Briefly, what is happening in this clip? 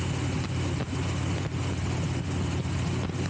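Motorcycle engine running at a steady cruising speed, holding an even pitch, under a continuous rush of wind and road noise.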